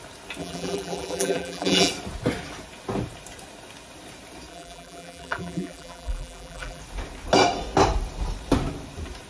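Metal kitchenware, a spoon and a stainless steel pot, clinking and knocking in scattered separate knocks. The loudest pair comes about seven and a half to eight seconds in.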